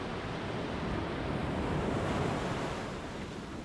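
Ocean surf washing onto a beach, swelling to a peak about halfway through and then easing off, with wind on the microphone.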